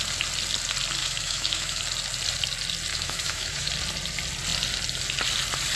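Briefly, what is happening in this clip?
Chopped bitter gourd (karela) frying in hot oil in a steel kadai: a steady sizzle scattered with small crackles.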